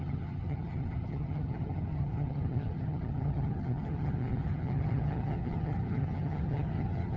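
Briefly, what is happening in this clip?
Diesel-hauled passenger train passing close by.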